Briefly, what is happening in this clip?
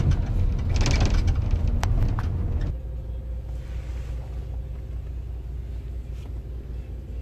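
Engine and road rumble inside a moving bus, with rattles and knocks and a few louder swells.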